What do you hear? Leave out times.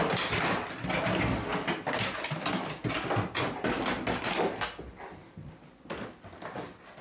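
A Bernese Mountain Dog tearing and chewing a cardboard box.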